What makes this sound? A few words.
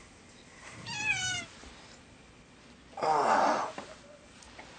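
cat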